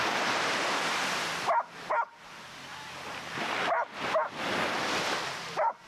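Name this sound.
dog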